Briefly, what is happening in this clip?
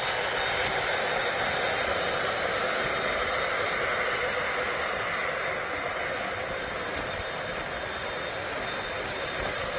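Lockheed C-5M Super Galaxy's four General Electric F138 (CF6-80C2) turbofan engines at taxi power as the jet rolls past: a steady jet roar with a high fan whine over it.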